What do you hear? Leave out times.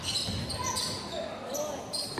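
A basketball bouncing on a hardwood gym floor, with sneakers squeaking.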